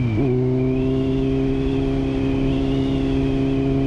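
Kawasaki Z750R's inline-four engine, fitted with a Shark aftermarket exhaust, under way: a moment in, the note dips sharply and recovers as in a quick gear change, then holds at a steady pitch.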